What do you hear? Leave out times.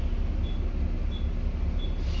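Inside a Volvo B7TL double-decker bus on the move: the six-cylinder diesel's low, steady rumble.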